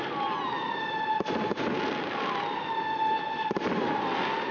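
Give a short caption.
Fireworks display.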